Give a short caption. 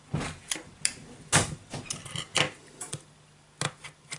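Small metallic clicks and taps of tweezers and a precision screwdriver working the screws on a smartphone's metal mainboard shield.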